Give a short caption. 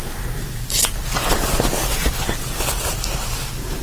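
Fabric scissors snipping through the corners of a sewn cotton pillow cover, several separate, irregular snips as the corners are clipped to trim the seam allowance, with a low steady hum underneath.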